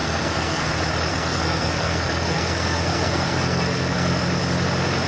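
Ford 641 tractor's four-cylinder engine running steadily on wood gas. All of its intake is drawn through the gasifier, with no air passing through the carburetor.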